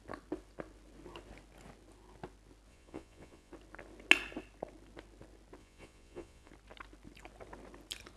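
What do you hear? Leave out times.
Close-miked biting and crunchy chewing of a lump of white chalk.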